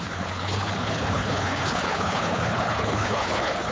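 Pickup truck engine running at low speed as the truck drives slowly along a dirt road, a steady low hum.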